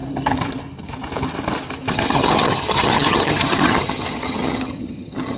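Yeti SB160 mountain bike's tyres crunching and rattling over loose rocks and gravel, with a louder skid about two and a half seconds in as the rear wheel slides and sprays dirt.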